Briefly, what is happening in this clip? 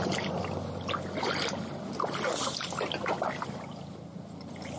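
Water splashing and trickling in a shallow stream as someone wades and works a hand net through it, in irregular bursts.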